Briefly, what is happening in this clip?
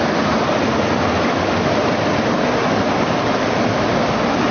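Steady rush of flowing creek water mixed with falling rain.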